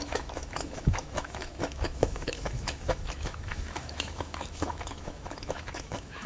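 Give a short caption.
Biting and chewing of spicy sauce-coated fried chicken: many short crackling clicks from the crust.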